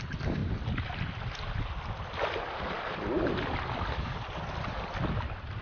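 Heavy wind buffeting the microphone on a choppy lake, with water splashing against a kayak's bow and paddle strokes in the waves.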